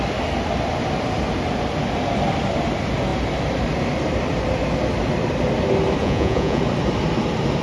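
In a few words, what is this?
train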